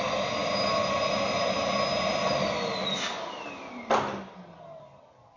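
Karcher T7/1 vacuum cleaner running with a steady high whine, then switched off about two and a half seconds in and winding down with falling pitch. A sharp click and then a louder knock, the loudest sound, come as it spins down, and a softer thump near the end.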